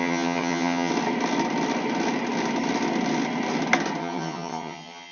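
Metal lathe running while a stepped drill bit, used as a tapered reamer, cuts into the bore of an aluminum hot-end heatsink: a steady machining and cutting noise with a single sharp click about four seconds in. The sound dies away near the end.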